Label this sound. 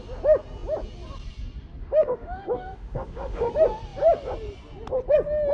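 dog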